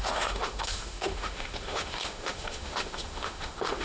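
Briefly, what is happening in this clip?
Close-miked chewing and crunching: a person eating by hand, with crisp wet bites of raw cucumber and okra among mouthfuls of rice and pork curry.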